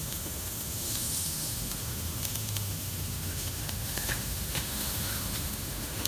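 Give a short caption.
Squid grilling on a wire rack over charcoal: a faint sizzle with a few small crackles, under a steady low buzzing hum.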